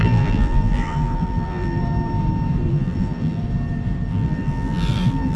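Airliner cabin noise on the ground after landing: a steady low rumble with a steady hum above it.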